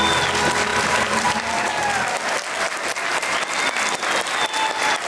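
Audience applause for a children's choir, beginning over the choir's last held chord and its accompaniment, which die away about two seconds in. A few voices call out over the clapping later on.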